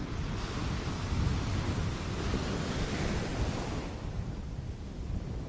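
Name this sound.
surf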